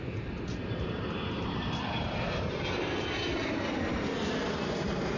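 Twin-engine jet airliner's engines at takeoff power as it climbs out and passes overhead, a steady loud rush with a whine that falls in pitch as it goes by.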